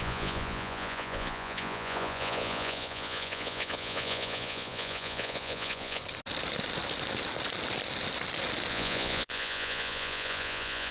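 Steady rain hissing and pattering. Three sudden cuts split it into stretches of slightly different loudness, and the stretch near the end is the loudest and brightest.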